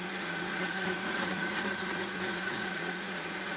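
Vitamix blender motor running at a steady speed, puréeing roasted strawberries with lemon juice: an even, loud whine and hum with no change in pitch.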